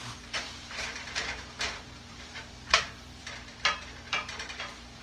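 A wooden spoon stirring kale and vegetables in a stainless steel pan: a run of short, irregular scrapes and knocks against the pan, the loudest about two and a half and three and a half seconds in.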